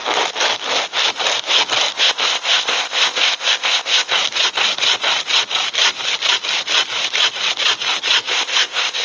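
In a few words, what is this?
bow saw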